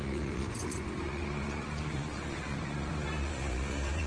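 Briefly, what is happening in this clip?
Road traffic noise.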